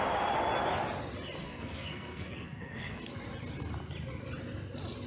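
Steady high-pitched buzzing of insects, with a few faint bird chirps. A loud rushing noise at the start cuts off about half a second in.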